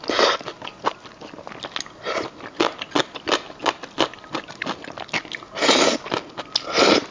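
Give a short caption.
Close-miked eating of noodles in soup: about seven long, loud slurps as mouthfuls of noodles are sucked in, with wet chewing and mouth clicks between them.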